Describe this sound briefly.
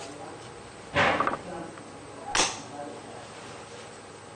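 Handheld spring-loaded desoldering pump being cocked and fired.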